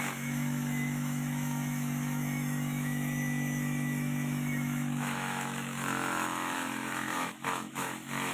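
A homemade wooden grass chopper driven by a 125-watt electric motor, running with a steady hum whose tone shifts about five and a half seconds in. Near the end, stalks of grass fed into the chute are chopped in a quick run of sharp cuts.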